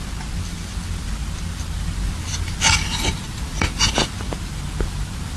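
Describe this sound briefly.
Handling noise: light rubbing and a few small clicks and taps as fingers touch the shot-through board.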